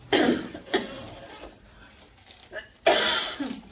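A person coughing: two coughs within the first second, then a louder one about three seconds in.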